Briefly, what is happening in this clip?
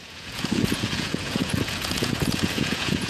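Riding noise from a moving bicycle.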